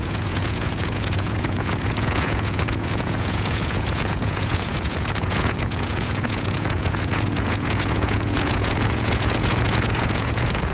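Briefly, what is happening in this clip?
Harley-Davidson Dyna Super Glide Custom's S&S 107 cubic inch V-twin running steadily through a Vance & Hines 2-into-1 exhaust while riding, under heavy wind noise on the microphone.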